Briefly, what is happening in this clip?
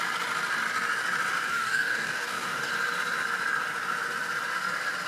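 Model railway train running round the track.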